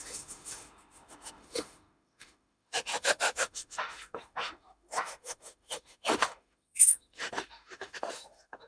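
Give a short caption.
A small knife blade scraping and slitting packing tape on a cardboard shipping box.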